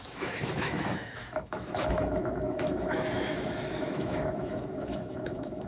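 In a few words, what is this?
turntable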